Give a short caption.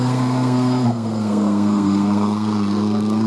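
Engine of a roll-caged off-road car running steadily as it drives through mud.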